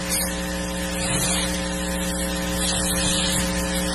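Steady electrical mains hum, a low buzz with its row of overtones, carried by the microphone and sound system, with a few faint handling sounds near the microphone.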